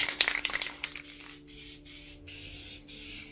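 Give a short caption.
Aerosol can of trim paint spraying in repeated bursts, a hiss broken by many short pauses.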